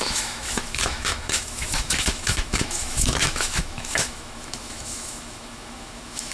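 Tarot cards being shuffled and handled: a quick run of clicks and rustles for about four seconds, then quieter.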